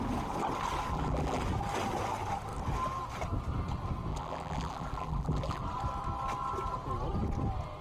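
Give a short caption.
Wind buffeting the microphone over choppy lake water splashing along the side of a small boat.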